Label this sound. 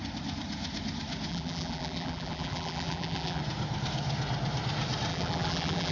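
diesel locomotive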